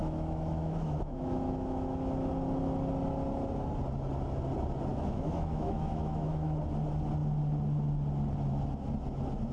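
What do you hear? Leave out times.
Triumph Dolomite Sprint race car's slant-four engine, heard from inside the cabin, driven hard around a circuit.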